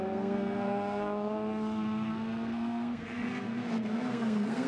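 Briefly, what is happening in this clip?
Small four-cylinder hatchback race cars, a Citroën Saxo, a Fiat Uno and a Peugeot 106, lapping a circuit, engines revving hard and dropping in pitch again and again with gear changes and braking for corners.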